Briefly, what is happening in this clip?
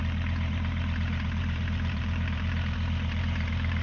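Mercedes-Benz OM617 five-cylinder diesel engine idling steadily in a Mercedes-Benz 407 van.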